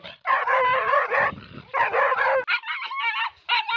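Pakistani bully dogs barking in quick, nearly continuous runs. From about two and a half seconds in, the barks turn shorter and higher-pitched.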